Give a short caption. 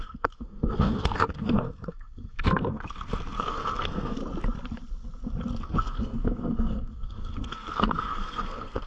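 Water sloshing and gurgling against a camera held at a boat's waterline, with many small splashes and clicks.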